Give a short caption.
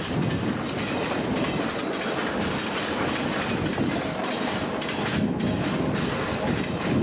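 Railway freight wagons rolling through a hump yard, steel wheels clattering over rail joints and points as a run of sharp clicks that thins to a steadier rumble.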